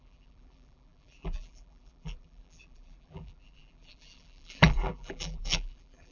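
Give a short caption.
Steel chopper blade and wooden hatchet handle knocking and scraping together as the blade is worked in and out of its cut slot to test the fit: a string of irregular sharp knocks with faint rubbing between them.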